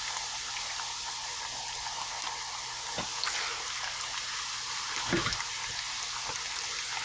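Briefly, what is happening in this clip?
Pork pieces frying in hot oil in a pot, a faint steady sizzle. A few knocks of a cooking spoon against the pot as the browned pieces are lifted out.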